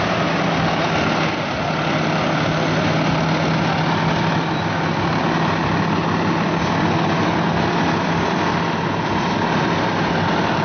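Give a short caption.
Diesel engines of fire trucks running as the ladder trucks roll slowly past, a steady loud drone with a low engine hum.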